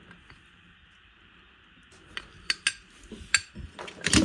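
Loose metal hand tools clinking and clattering as they are shifted around in a tool chest drawer. The sharp clinks start about two seconds in and grow busier and louder toward the end.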